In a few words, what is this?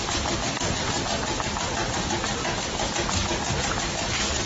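dog licking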